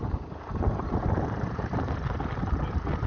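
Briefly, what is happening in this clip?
Wind rushing and buffeting over the microphone on a moving motorcycle, with a low rumble of the ride underneath and a crackle of gusts throughout.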